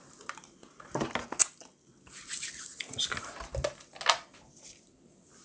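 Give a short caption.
Plastic packaging tray crinkling, with small clicks and snaps, as pieces of a broken dark chocolate Easter egg are picked out and eaten. The sounds are scattered and brief.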